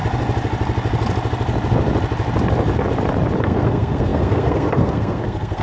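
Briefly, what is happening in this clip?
Motorcycle engine running steadily while riding.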